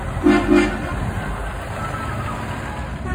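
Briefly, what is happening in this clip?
Heavy trucks pulling away.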